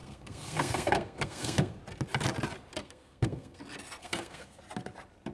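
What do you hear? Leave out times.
Plastic side cover of a Samsung ML-1660 laser printer being pried off its hooks with a screwdriver: irregular clicks, taps and scraping of plastic on plastic.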